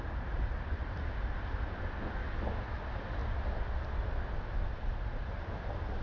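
Steady low rumble and hiss of wind buffeting the microphone.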